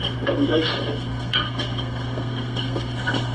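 Light clinks and clicks of hard objects being handled, with one sharp click a little under one and a half seconds in, over a steady low hum.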